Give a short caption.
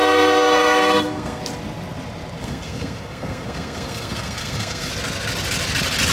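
EMD MP15AC diesel switcher locomotive blowing its multi-note air horn for a grade crossing.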